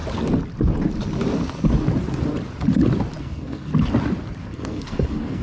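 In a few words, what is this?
water lapping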